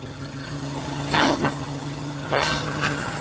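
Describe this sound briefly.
Kubota L4060 tractor's diesel engine idling steadily, with about nine sharp metal clanks and knocks as a steel fork frame is fitted and latched onto the loader's quick-attach plate.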